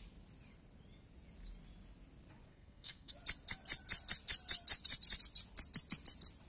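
Velvet-fronted nuthatch calling: a fast, even trill of sharp, high chip notes, about six a second, starting about two and a half seconds in and lasting about three and a half seconds.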